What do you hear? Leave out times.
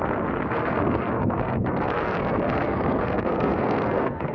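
Wind buffeting the microphone, a steady rushing noise.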